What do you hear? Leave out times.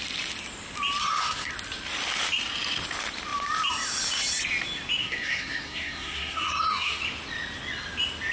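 Forest birds calling and chirping.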